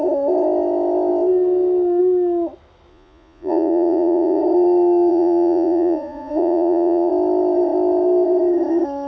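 A dog howling: two long, steady howls about a second apart, each ending on a falling note.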